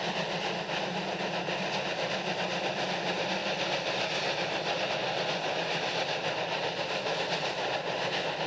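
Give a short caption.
DR class 44 three-cylinder steam freight locomotive working hard under a heavy load.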